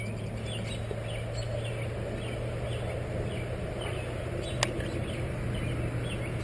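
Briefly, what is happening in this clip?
A dense chorus of short, high chirping calls repeating without pause, over a low steady rumble. A few sharp clicks stand out.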